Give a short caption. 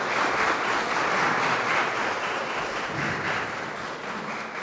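Audience applauding.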